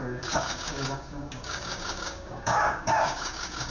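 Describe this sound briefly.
Indistinct voices.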